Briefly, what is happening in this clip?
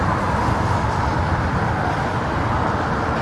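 Jet noise from a Boeing 777-300ER's twin GE90 turbofans at takeoff power, a steady roar.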